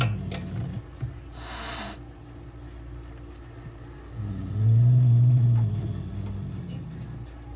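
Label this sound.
cat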